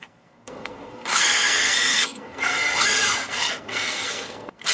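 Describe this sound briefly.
Power drill turning a Time-Sert counterbore cutter into a stripped bolt hole in an aluminum engine block, in three runs.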